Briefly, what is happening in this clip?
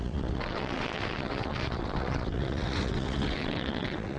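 Loud, steady wind rushing over the microphone of a camera carried by a skier at speed, mixed with the hiss of skis sliding on hard-packed snow.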